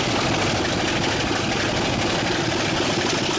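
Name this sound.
diesel locomotive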